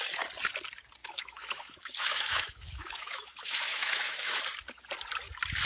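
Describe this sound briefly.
Feet and hands squelching and sloshing through thick wet mud and shallow muddy water, with irregular splashes and trickles of water.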